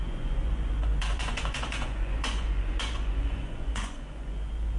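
Computer keyboard keys being pressed (Enter and the space bar): a quick run of several keystrokes about a second in, then single presses near two and a half, three and four seconds, over a steady low electrical hum.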